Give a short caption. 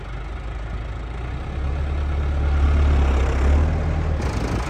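Massey Ferguson 385 tractor's four-cylinder diesel engine running while pulling a tined cultivator through the soil.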